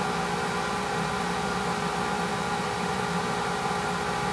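Steady machine hum with hiss and several constant whining tones, unchanging throughout.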